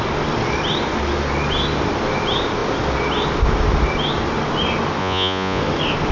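A small bird repeating a short, high chirp about twice a second, over a steady background rush. A single low thump comes a little under three and a half seconds in.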